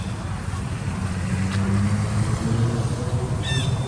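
Steady low hum of a motor vehicle's engine running, its pitch shifting a little about halfway through. Two short high chirps cut across it, one at the very start and one near the end.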